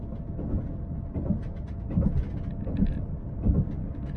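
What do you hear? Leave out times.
Small diesel passenger train running, heard from inside the carriage: a steady low rumble with irregular knocks and clatter from the wheels on the track.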